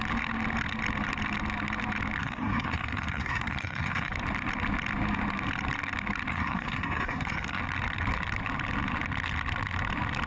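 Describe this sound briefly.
ATV (quad) engine running steadily as the machine is ridden along a trail at speed, loud and close from a camera mounted on the quad itself.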